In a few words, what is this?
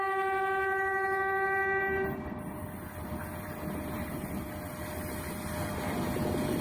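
electric locomotive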